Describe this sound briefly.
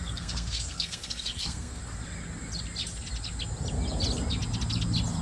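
Leafy perilla stalks rustling and crackling as they are cut and gathered by hand.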